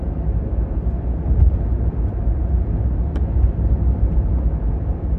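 Steady low rumble of a car's engine and road noise heard inside the cabin while driving, with a few faint clicks.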